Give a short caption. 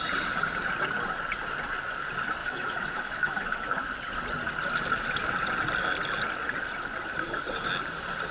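Underwater ambience on a scuba dive: a steady hiss.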